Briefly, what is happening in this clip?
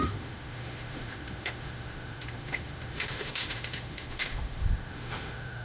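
Scattered clicks, light knocks and brief rattles of short copper pipe pieces and brass fittings being handled on a tabletop, over a low steady hum.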